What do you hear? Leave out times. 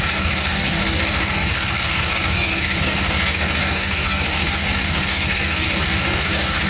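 Band sawmill running steadily, its blade cutting lengthwise through a large trembesi (rain tree) log.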